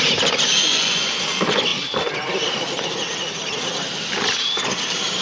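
Radio-controlled monster trucks racing on dirt: a high whine from their drivetrains wavers up and down over the scrape of tyres, with a few thumps, the loudest about a second in.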